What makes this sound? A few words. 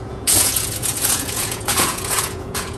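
aluminium foil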